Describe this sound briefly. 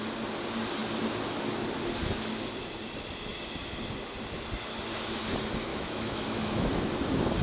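JR 185-series limited express electric train running through the station at speed.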